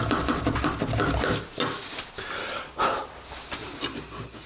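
Gloved hands scrubbing metal nameplates with a cloth and cleaner on a wooden workbench: quick back-and-forth rubbing strokes, about six a second, for a second and a half. Then a few scattered taps and knocks as the plates are handled and set down.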